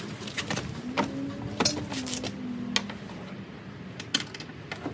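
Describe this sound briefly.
Scattered light clicks and taps of hand tools and fingers working at the side-mirror mounting screws inside an opened car door.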